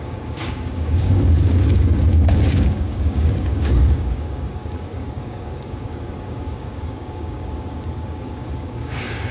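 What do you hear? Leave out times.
Inside a Seibu 2000-series electric train: after a few heavy thumps, the train pulls away and its traction motors whine, rising steadily in pitch as it gathers speed over a running rumble.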